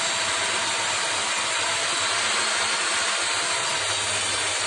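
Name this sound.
table saw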